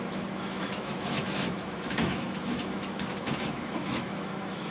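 Knocks and taps from hands working inside a cut-open ceiling around the plumbing: one sharp knock about two seconds in, with lighter taps and scrapes around it, over a steady low hum.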